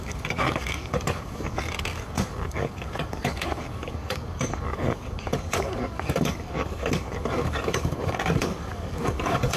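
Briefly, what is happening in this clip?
Pink rubber balloon being gripped and bitten by a macaque, giving sharp, irregular squeaks and clicks of stretched rubber.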